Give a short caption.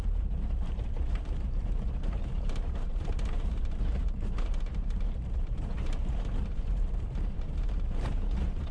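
Suzuki Jimny driving along a rough unsurfaced lane: a steady, heavy low rumble of engine and tyres, with scattered knocks and rattles from the bumpy track.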